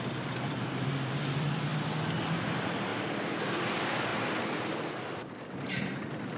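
A car driving by: a low engine hum and tyre noise on the road swell as it passes, then drop away, with a brief hiss near the end.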